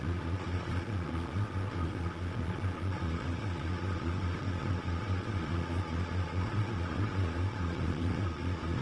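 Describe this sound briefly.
Luxor WM 1042 washing machine's drain pump humming steadily as it pumps the water out of the drum.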